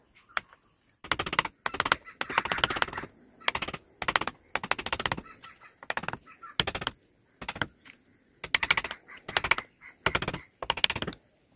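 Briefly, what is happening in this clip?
Hand-pushed carving chisel cutting into a wooden board.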